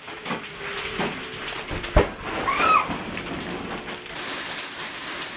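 Heavy rain and golf-ball-size hail drumming, with many scattered sharp hits. One loud knock comes about two seconds in, followed shortly by a brief squeak.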